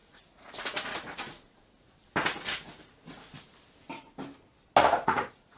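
Workshop handling noises: scattered clicks and footsteps, two short scraping rustles, and a cluster of loud clanks about four and a half seconds in, as the metal oil drip tray under the engine is picked up off the concrete floor.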